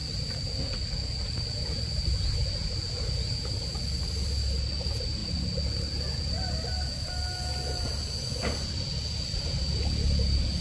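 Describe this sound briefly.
Insects shrilling in one steady high drone over a low rumble of outdoor background noise, with a couple of faint clicks.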